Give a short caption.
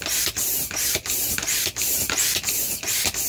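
Air pump blowing a steady hiss through a hose into the vinyl wheel of an inflatable ATV. The vinyl crackles and clicks as the wheel fills out.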